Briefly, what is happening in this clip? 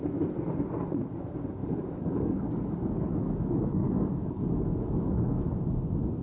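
Thunder.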